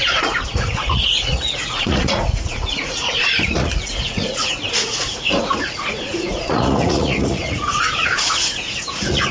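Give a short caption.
A flock of tiger chickens clucking and calling continually, many birds at once.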